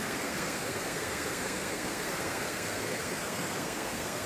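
Elephant Falls, a waterfall, rushing steadily: an even, unbroken hiss of falling water.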